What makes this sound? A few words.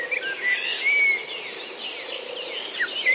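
birds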